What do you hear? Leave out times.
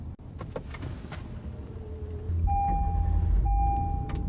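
A switch click.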